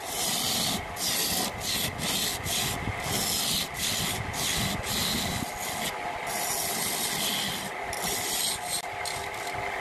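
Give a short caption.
Wood lathe running with a steady hum while a hand-held turning tool cuts into the spinning wood, a rough scraping hiss that breaks off and resumes many times as the tool bites in and lifts away.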